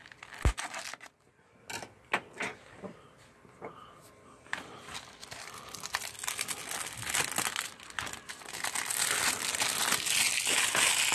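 A sharp knock about half a second in and a few small clicks, then the cellophane shrink-wrap on a DVD case crinkling steadily as it is torn off and crumpled, loudest near the end before fading.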